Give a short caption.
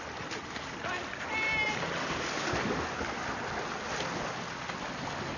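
Swimmer's freestyle stroke splashing in a pool, with short voices in the background.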